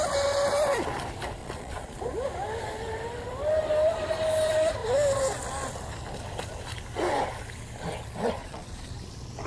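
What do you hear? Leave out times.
RC boat's 4000 kV brushless electric motor running out on the water, its whine rising and falling in pitch with the throttle.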